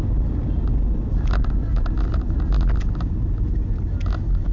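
Steady low rumble of a car driving, heard from inside the cabin, with a few brief higher-pitched sounds about halfway through.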